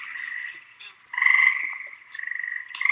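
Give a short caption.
A chorus of gray tree frogs trilling on and off.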